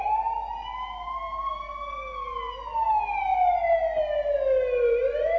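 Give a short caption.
Police car sirens wailing in slow rises and falls, growing steadily louder as they approach.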